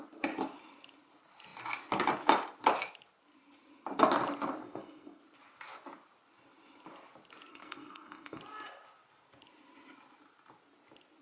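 Plastic parts of a DJI Mavic Pro remote controller being handled and set down on a cutting mat: a few bursts of light clicks and clatter in the first half, then fainter handling noise.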